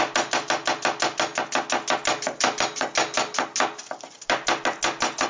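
Chef's knife slicing a red onion into thin slices on a plastic cutting board. The blade knocks on the board in a fast, even rhythm of about five or six strokes a second, with a brief pause about three and a half seconds in.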